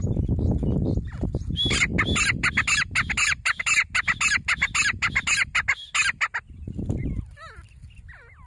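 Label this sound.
francolin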